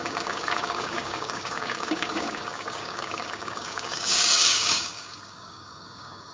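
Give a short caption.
Tomato and pepper paste sauce sizzling in a stainless steel pan.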